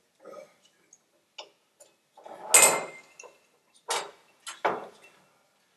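Drinking glasses and lemon wedges handled on a table: scattered knocks and clicks, the loudest and longest about three seconds in, then two sharp knocks near the end.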